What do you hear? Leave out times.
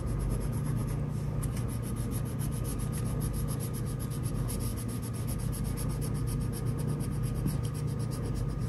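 Wax crayon scratching and rubbing across paper as a leaf is coloured in, over a faint steady hum.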